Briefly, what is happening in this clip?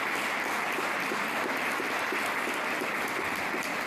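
Audience applause.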